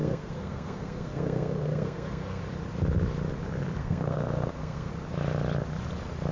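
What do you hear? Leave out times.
Domestic cat purring.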